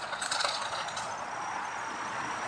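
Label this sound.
bicycle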